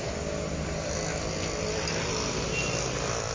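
A motor vehicle running steadily: an even, low engine hum with road noise.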